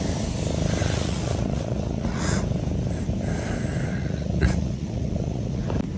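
Domestic cat purring softly and steadily, with one short click about three quarters of the way through.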